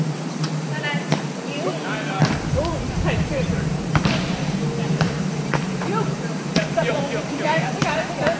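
Volleyball struck by players' hands and forearms during a sand volleyball rally: a series of sharp smacks, the loudest about two and a half seconds in. Players call out between the hits, louder near the end.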